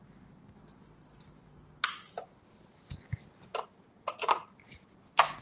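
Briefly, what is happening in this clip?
A string of sharp clicks and knocks.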